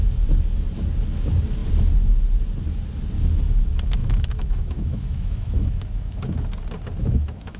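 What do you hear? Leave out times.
Car driving on a rain-wet road, heard from inside the car.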